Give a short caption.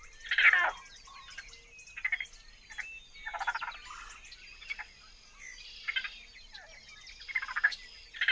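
Raccoons chittering: a quick string of short, squeaky calls, many falling in pitch.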